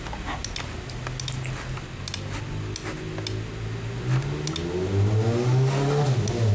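Computer mouse clicking now and then at the desk. A faint low hum swells in the second half and rises and falls in pitch.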